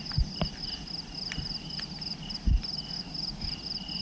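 Insects trilling steadily in a high, fast-pulsed chorus, with a second, lower chirp coming and going. A few soft knocks, the loudest a thump a little over halfway through.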